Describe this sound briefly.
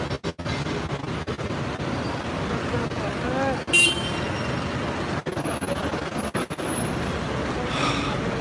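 Street crowd noise from gathered protesters.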